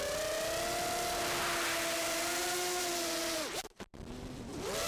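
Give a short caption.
FPV quadcopter's brushless motors and propellers whining as the throttle changes: several close tones rise and fall together.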